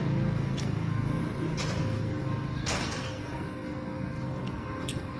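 A few faint, short metallic clicks as a gate-wheel bearing in its steel housing is handled and turned in the hands, over a steady background hum.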